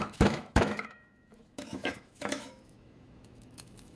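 A kitchen knife and garlic knocking against a ceramic plate as a head of garlic is broken apart: three sharp knocks in the first second, softer clinks about two seconds in, then faint papery rustling as a clove is peeled.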